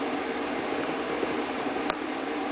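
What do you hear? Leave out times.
A steady hum with a few sharp knocks through it.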